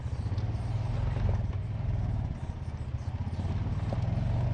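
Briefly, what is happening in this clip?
Off-road vehicle engine running steadily at low speed while crawling over a rocky trail, the throttle easing off briefly a few times, with clatter from the rough ground.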